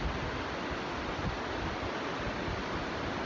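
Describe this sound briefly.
Steady rushing of muddy floodwater surging down a street.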